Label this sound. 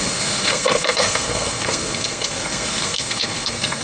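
clicks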